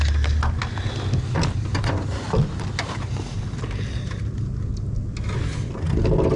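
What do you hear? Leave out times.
Scattered clicks and light knocks of fishing tackle as a hooked fish is reeled in and brought to the boat.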